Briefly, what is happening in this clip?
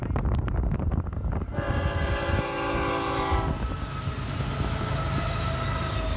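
Florida East Coast GE ES44C4 diesel freight locomotive passing at speed.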